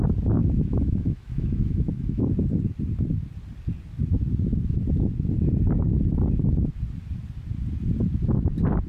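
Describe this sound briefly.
Strong sea wind buffeting the microphone in gusts, a low rumbling roar that swells and eases, with leaves rustling in the trees.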